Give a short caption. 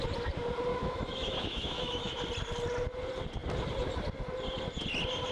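Go-kart running hard around an indoor track: a motor whine that rises and falls with speed over a heavy, steady rumble of wind and vibration on the helmet-mounted camera.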